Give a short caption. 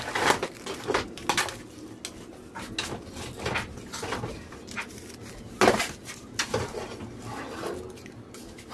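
A knife blade scraping and clicking against a metal baking tray as sliced macaroon squares are lifted out.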